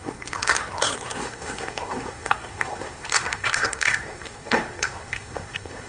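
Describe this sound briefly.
Close-miked crunching of panipuri.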